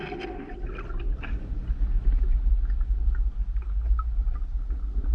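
Muffled underwater rumble, picked up by a submerged camera, with scattered small clicks and crackles. It grows louder over the first couple of seconds.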